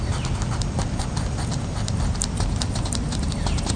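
Colouring strokes on a coloring-book page laid on a metal-mesh picnic table: a quick, irregular run of light scratchy ticks, several a second, over a steady low rumble.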